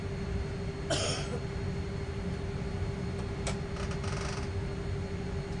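Steady low hum of a Boeing 787 cabin's air conditioning with a constant tone over it; about a second in, a person clears their throat briefly, and a little after the middle there is a sharp click followed by a short rattle.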